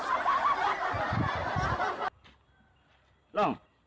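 Canned audience laughter, many voices laughing together, cutting off abruptly a little over two seconds in.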